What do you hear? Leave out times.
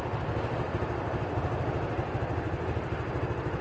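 A New Holland 8060 combine harvester's diesel engine running steadily under load.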